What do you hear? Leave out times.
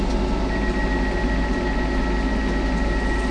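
Passenger railcar's folding entrance step being flipped up.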